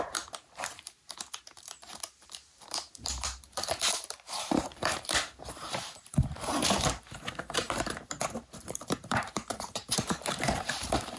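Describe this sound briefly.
Hands opening a clear plastic product box: irregular sharp clicks and taps on the hard plastic, with crinkling and scraping as the sealed edge is cut and the paper insert is slid out of the plastic sleeve.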